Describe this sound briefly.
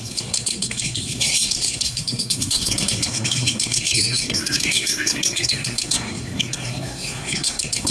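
Male Fischer's lovebird singing in its breeding mood, in the fast stuttering 'konslet' style: long runs of rapid high chattering chirps broken by short pauses.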